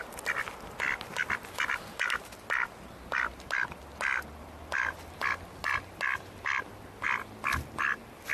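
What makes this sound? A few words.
duck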